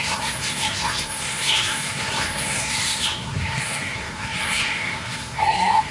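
Repeated short, high-pitched chirping calls from animals, each rising and then falling in pitch, several a second at times. About five seconds in there is one brief, lower whistled note that rises slightly.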